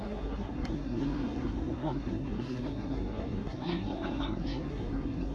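A large vehicle engine idling nearby, a steady low drone that does not change.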